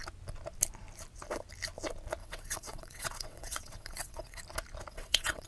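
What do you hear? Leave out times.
A person chewing a mouthful of food with the mouth closed: a dense run of small clicks.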